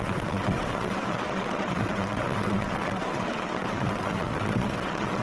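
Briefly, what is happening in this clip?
Heavy rain on a car's roof and windows, heard from inside the car: a steady, loud hiss of drops with an uneven low hum underneath.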